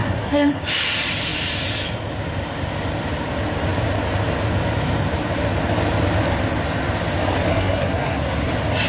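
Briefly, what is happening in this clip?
Class 37 diesel-electric locomotive's English Electric V12 engine running steadily at idle.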